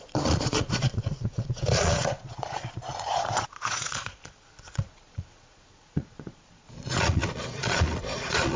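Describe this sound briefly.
Chef's knife chopping red bell pepper on a bamboo cutting board.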